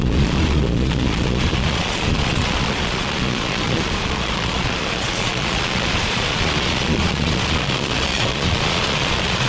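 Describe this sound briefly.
Heavy wind blowing in gusts: a low, surging rumble over a steady higher hiss.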